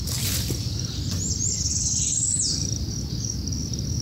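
Insects trilling steadily at a high pitch. A louder, buzzing trill rises about halfway through and cuts off sharply just before three seconds in. There is a brief scratchy noise just after the start.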